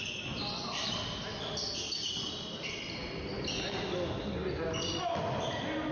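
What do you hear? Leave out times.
A basketball bouncing on a hardwood gym floor during live play, with players' voices echoing through a large gymnasium.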